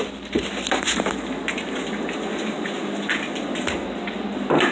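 Handling noise from a handheld camera being carried: scattered knocks, taps and rustles at irregular intervals, the loudest near the end.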